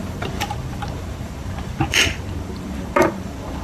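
Paper and notebook being handled: a few short, sharp clicks and rustles, the loudest about two seconds in and a smaller one about a second later.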